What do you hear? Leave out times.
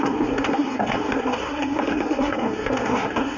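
Sewer inspection camera's push cable being fed down a drain pipe.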